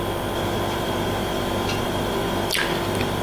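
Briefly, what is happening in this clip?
Room tone.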